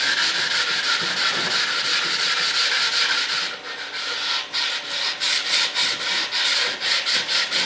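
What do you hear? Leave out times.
Sandpaper worked by hand over the filled and primed surface of a model-jet part, in quick, even back-and-forth rubbing strokes.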